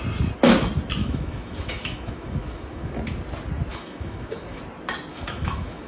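Spoon and chopsticks clicking against bowls while two people eat bibimbap. There is a scatter of small ticks and one loud clink about a second in.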